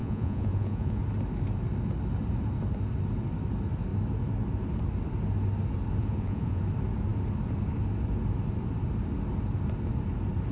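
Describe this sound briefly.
Cabin noise inside a Boeing 737-800 on final approach: a steady, loud rumble of airflow and the CFM56-7B turbofan engines, with a constant hum and a faint high whine that shifts pitch briefly a couple of times.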